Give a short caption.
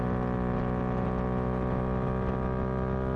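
1999 Suzuki SV650's 645 cc V-twin engine pulling hard at racing speed, its note rising slowly as the bike accelerates, with wind rush.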